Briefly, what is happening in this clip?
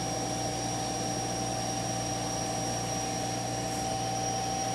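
CNC router running steadily: a constant high-pitched whine over an even rushing noise, with no change in pitch or level.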